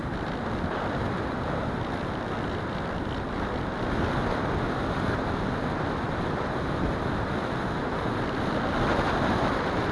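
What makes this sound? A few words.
model airplane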